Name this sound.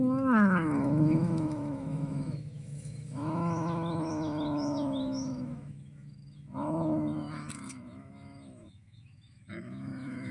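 cat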